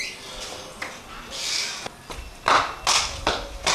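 Quick footsteps of a child running on a concrete floor: sharp, evenly spaced slaps about two to three a second, starting about two and a half seconds in, the first one the loudest.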